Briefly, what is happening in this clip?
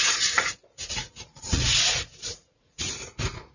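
Cardstock pieces of a handmade waterfall card being handled and slid over a paper-covered craft table.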